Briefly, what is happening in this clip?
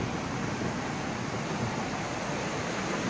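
Floodwater rushing in a fast torrent down a street during a flash flood: a loud, steady rush of water with no breaks.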